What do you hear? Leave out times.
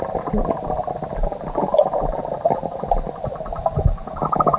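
Air bubbles gurgling as they stream up through swimming-pool water, heard underwater.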